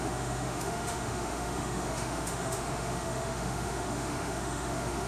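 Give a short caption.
Fans of a newly built desktop PC in an NZXT Phantom 240 case running steadily at its first power-up, an even whirr with a constant low hum.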